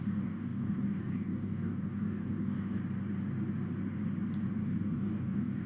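Steady low background hum with no speech, and two faint clicks about midway.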